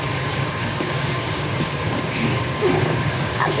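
Steady low background hum with faint room noise.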